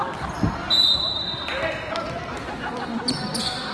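Indoor basketball game sounds: sneakers squeaking on the hardwood court, a ball bouncing, and the voices of players and spectators echoing in the gym. A short high steady tone sounds about a second in.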